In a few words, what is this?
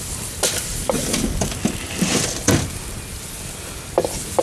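frying pan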